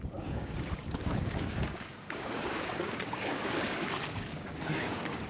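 Wind rumbling on the microphone, then a rustling hiss with a few sharp clicks in the second half.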